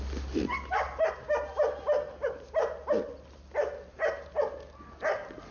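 An animal calling in a quick series of about a dozen short, sharp calls, roughly three a second, starting about half a second in and stopping shortly before the end.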